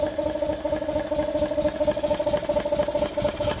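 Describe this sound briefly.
A Mini's engine running with a steady whine over rapid, even firing pulses.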